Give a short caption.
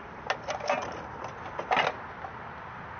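Scattered light metallic clicks and knocks, about eight in all, as a sheet-metal AC disconnect box is handled and fitted against the wall, with wires being fed into it.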